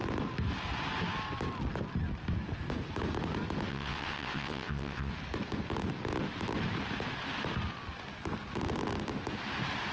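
Fireworks display: aerial shells bursting in a rapid, irregular string of bangs and crackles.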